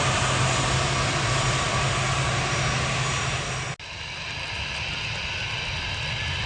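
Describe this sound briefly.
Jet airliner engines running loud and steady, with a strong low hum under a broad rush.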